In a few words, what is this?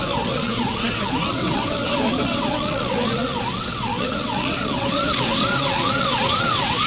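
siren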